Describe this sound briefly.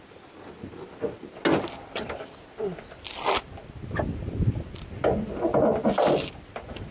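Car hood being opened by hand: a string of separate knocks, clicks and scrapes as the hood's catch is released and the hood is lifted up.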